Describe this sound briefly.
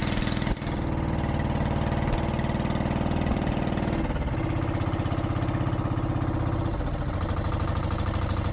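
Engine of a motorized outrigger boat (bangka) running steadily under way.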